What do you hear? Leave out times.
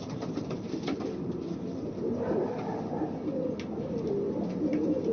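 Racing pigeons cooing in a loft, several birds overlapping in a continuous low warble, with a few light clicks.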